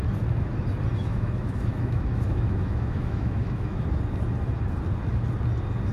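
Steady low rumble of a high-speed train running at speed, heard inside the passenger carriage, with a few faint light ticks.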